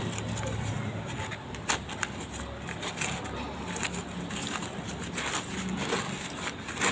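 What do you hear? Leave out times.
Newspaper rustling and crinkling as it is unwrapped from small plant cuttings by hand, with irregular sharp crackles.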